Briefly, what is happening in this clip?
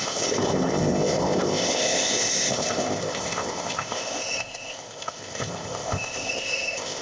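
A scuba diver breathing through a regulator underwater.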